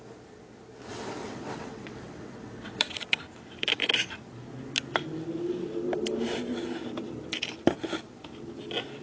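Scattered small clicks, taps and scratches of fingers and fingernails handling a small spray bottle held close to the microphone, with several sharp clicks from about two and a half seconds in.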